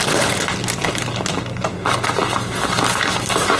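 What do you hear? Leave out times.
A sealed plastic bag and the oil paper wrapped inside it being opened and unwrapped by hand: continuous crinkling and rustling, with a few sharp clicks.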